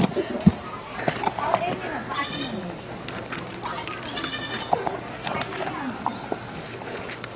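A goat bleating twice, about two and a half and four and a half seconds in, over scattered short knocks and faint voices.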